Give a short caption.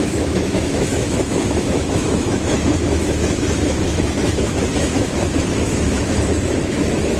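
Freight train cars rolling past close by, their steel wheels clacking over rail joints in a steady rhythm over a continuous rumble.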